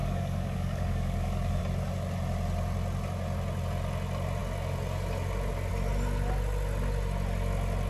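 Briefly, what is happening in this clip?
Heavy earthmoving machine's diesel engine running steadily, its level rising and easing a little.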